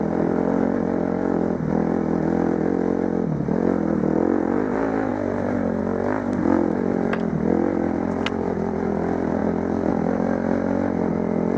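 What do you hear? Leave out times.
Dirt bike engine running under load on a muddy trail, its pitch rising and falling repeatedly as the throttle is opened and closed.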